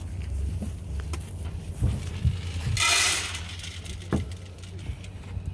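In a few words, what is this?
pouring liquid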